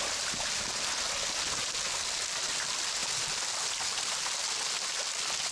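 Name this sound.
running water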